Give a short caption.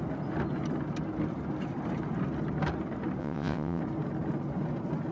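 Miniature railway train running along the track, heard from a passenger car behind the locomotive: a steady running noise with scattered short clicks from the wheels on the rails.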